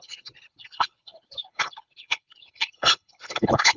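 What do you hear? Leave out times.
Aviation snips cutting thin sheet steel.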